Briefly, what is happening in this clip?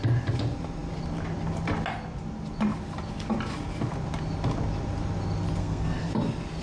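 Irregular metal clinks and knocks as an aftermarket intake manifold is worked loose and lifted off a Honda K24 engine.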